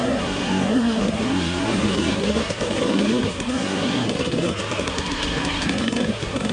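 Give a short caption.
Husqvarna enduro dirt bike engine heard close up on rough rocky ground, its revs rising and falling constantly as the throttle is worked.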